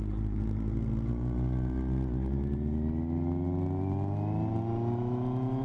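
Kawasaki Z800's inline-four engine with an SC-Project exhaust, pulling away under acceleration, its pitch climbing steadily through one long pull with a brief dip about two and a half seconds in.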